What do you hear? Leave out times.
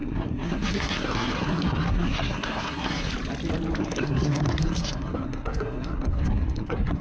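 Fishing boat's engine running steadily under wind rushing on the microphone, with scattered sharp knocks around the boat.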